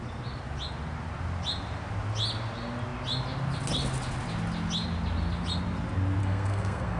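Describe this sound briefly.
Small birds chirping in many short, repeated notes, some falling in pitch.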